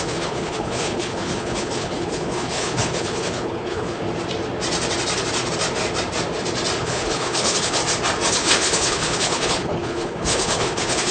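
Paintbrush scrubbing paint back and forth across a stretched canvas as the colours are mixed directly on the surface. It makes a dry, scratchy rasp in quick strokes, with two brief pauses. The strokes stop about a second before the end.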